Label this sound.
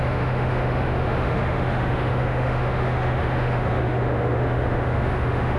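aircraft engine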